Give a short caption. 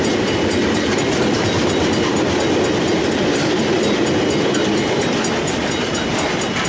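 Freight train of ore hopper wagons rolling steadily past at speed, wheels clicking over the rail joints. A level crossing bell rings steadily throughout.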